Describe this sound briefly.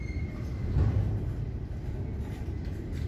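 Slow container freight train rolling past: a steady low rumble of wagon wheels on the rails.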